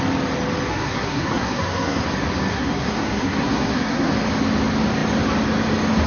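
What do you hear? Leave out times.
Fully automatic horizontal hydraulic baler running, a steady machine noise with a constant hum and a whine that comes and goes from its hydraulic power unit.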